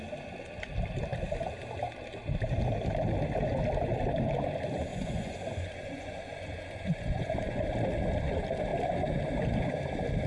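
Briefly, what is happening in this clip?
Underwater sound of a scuba diver breathing through a regulator.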